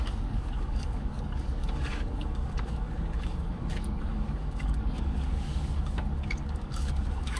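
Close-up chewing of fries dipped in honey mustard: soft wet mouth clicks and smacks scattered through, over a low steady hum in a car cabin.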